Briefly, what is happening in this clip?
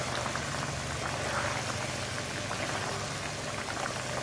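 Pork belly and whole boiled eggs boiling in a dark soy-and-sugar braising liquid in a wide pan. The liquid bubbles steadily with a constant crackle of small popping bubbles.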